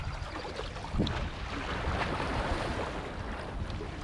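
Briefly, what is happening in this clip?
Wind buffeting the microphone over steady washing water.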